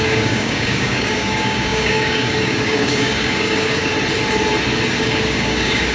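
Steady, dense rumbling noise with a held hum that fades in and out.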